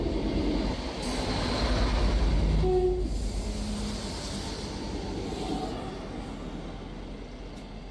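Great Western Railway diesel multiple unit passing the platform, a rumble and wheel noise on the rails that builds to its loudest about two and a half seconds in and then fades as the train runs away. A brief steady note sounds at the peak.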